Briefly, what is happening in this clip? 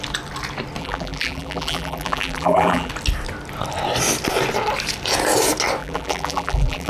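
Close, wet eating sounds: chewing and lip smacks, with many small squishy clicks as curried chicken is pulled apart by hand and eaten.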